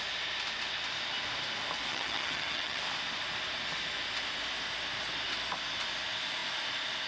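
Strong wind, gusting to 40 knots, and rushing sea around a sailing yacht heeled hard under sail: a loud, steady hiss.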